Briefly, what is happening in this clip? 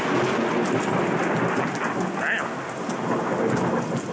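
Steady rain.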